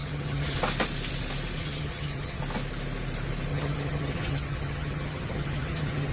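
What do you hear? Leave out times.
Beef tenderloin steak sizzling steadily in a hot grill pan, over a steady low hum.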